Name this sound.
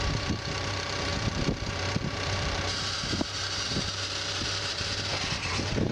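bulldozer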